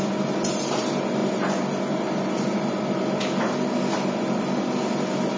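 Steady background hum with a few faint, brief rustles of a cloth suit being held up and handled.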